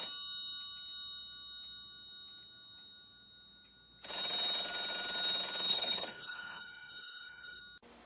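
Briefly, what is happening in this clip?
Rotary desk telephone's bell ringing for an incoming call.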